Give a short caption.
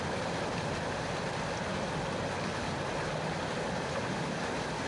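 Sutlej river water rushing and churning turbulently past the concrete walls of the headworks.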